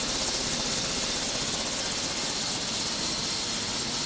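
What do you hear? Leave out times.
Turbine helicopter running, a steady high whine over an even rushing noise.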